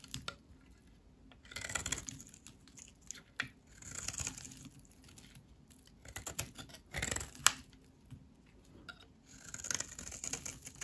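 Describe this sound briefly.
Dry, hardened soap being cut with a blade.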